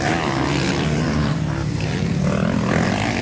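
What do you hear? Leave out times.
Motocross dirt bike engines revving hard during a race, several engine notes overlapping with pitch rising and falling as the riders work the throttle.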